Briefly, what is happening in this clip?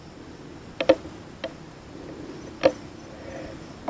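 A few light, sharp clicks and snaps, about seven of them, at irregular intervals.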